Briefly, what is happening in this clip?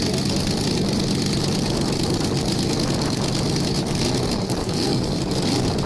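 Drag-racing motorcycle engines idling steadily and loudly.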